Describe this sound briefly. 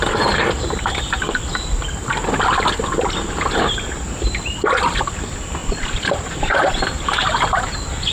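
Muddy ditch water sloshing and splashing as a man works by hand in the mud, with scattered clicks and knocks.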